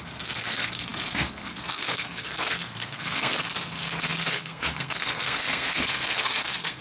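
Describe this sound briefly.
Plastic-wrapped suit-fabric packets crinkling and rustling as they are handled and laid out on a table, with a couple of sharp clicks.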